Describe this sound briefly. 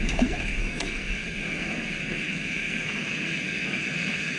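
A steady, high-pitched evening insect chorus.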